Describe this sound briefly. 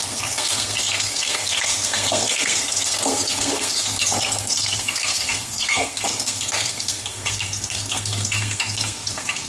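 Coated chicken pieces deep-frying in hot oil in a kadai: a steady crackling sizzle.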